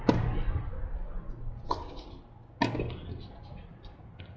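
Tennis ball struck by rackets in a rally. A serve lands about a third of a second in, then come two more sharp hits about a second and a half and a second apart, followed by fainter ticks.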